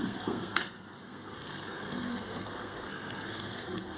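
Egg omelette frying on a hot flat griddle, a steady soft sizzle, with a single sharp click just under a second in.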